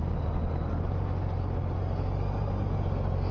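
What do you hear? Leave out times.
Honda Gold Wing motorcycle engine running at low speed.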